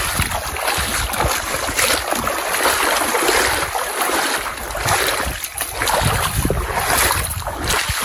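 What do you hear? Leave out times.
Boots wading through a shallow river, the water splashing and sloshing around the legs with each step, with wind buffeting the microphone.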